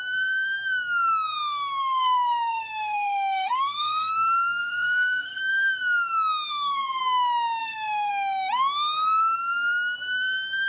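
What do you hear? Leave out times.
Emergency vehicle siren sounding a slow wail. Each cycle jumps up in pitch, climbs a little further.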